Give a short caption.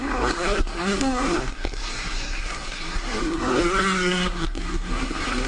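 Yamaha 85 two-stroke motocross bike engine revving hard, its pitch rising and falling again and again as the throttle is opened and shut through the corners and straights. A steady low wind rumble sits on the on-board microphone.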